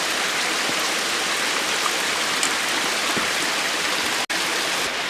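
Steady rush of a mountain stream running over rocks, the sound cutting out for an instant twice.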